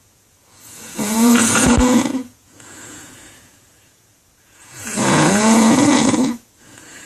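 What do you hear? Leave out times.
A sleeping woman snoring.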